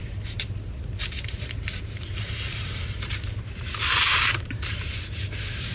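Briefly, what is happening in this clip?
A paper book dust jacket being folded, creased and smoothed by hand over a journal cover board, rustling and sliding in scattered bursts of paper noise.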